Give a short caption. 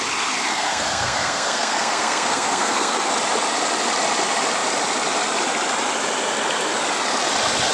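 Muddy floodwater rushing and splashing over rock ledges in a small creek cascade, a seasonal creek running full after rain.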